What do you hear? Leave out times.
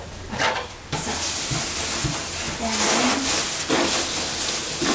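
Hands rummaging through a cardboard shipping box filled with foam packing peanuts and shredded kraft paper.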